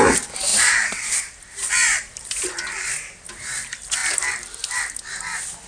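Hand milking of a cow into a steel pail: milk spurting into the pail in short, separate squirts, with bird calls around it. It opens with a short, loud, low-pitched call lasting under a second.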